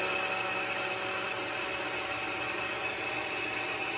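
Countertop blender running steadily at speed, its motor giving a constant high whine over a churning hiss as it purées chopped beets and carrots with water into a smooth liquid.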